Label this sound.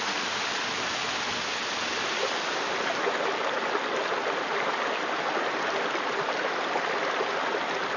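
stream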